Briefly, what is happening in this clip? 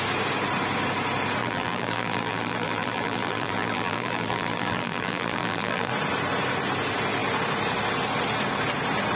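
Tractor engine running steadily as the tractor drives along, heard from the driver's seat.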